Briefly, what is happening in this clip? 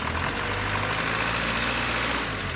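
Hindustan Ambassador car engine running, first run after standing nine years.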